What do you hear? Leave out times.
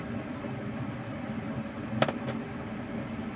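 Pot of instant noodles at a rolling boil on an electric hob, a steady bubbling hum.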